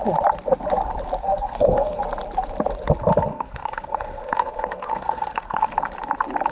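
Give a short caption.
Muffled water gurgling and sloshing around a camera in the sea while snorkeling, with many scattered sharp clicks.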